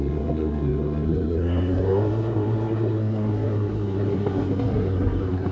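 Suzuki Hayabusa superbike's inline-four engine and exhaust running at low, fairly steady revs while riding slowly in traffic. The pitch lifts slightly and settles back around the middle.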